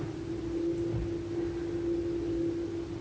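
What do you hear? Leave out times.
A faint steady hum, one unchanging tone.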